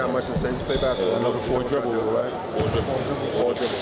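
Basketballs bouncing irregularly on a gym court, with people talking in the background.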